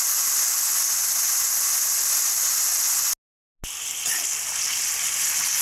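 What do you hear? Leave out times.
Sliced bitter gourd frying in hot oil in a metal wok: a steady sizzle, with a few light scrapes of a slotted spoon stirring the pieces.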